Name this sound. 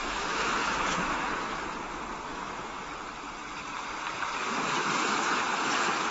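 ocean waves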